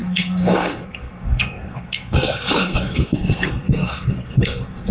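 Close-up eating sounds: a slurp of hotpot broth from a bowl about half a second in, then chewing. Several sharp clicks of chopsticks and a spoon against a ceramic bowl are heard through it.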